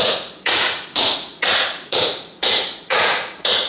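A steady, evenly spaced beat of sharp clicks, about two a second. Each click is crisp and fades quickly, and all of them are about equally loud.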